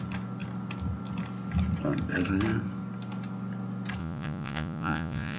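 Scattered light clicks of a computer mouse and keyboard being worked, over a steady low electrical hum.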